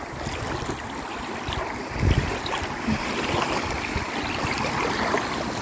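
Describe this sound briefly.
Small waves lapping and splashing at a stony lake shore, a steady wash of water.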